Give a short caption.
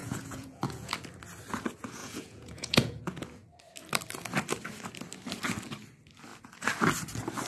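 Cardboard shipping box being torn open by hand, its packing tape ripping and crinkling, in irregular bursts of tearing and scraping with a few quieter pauses.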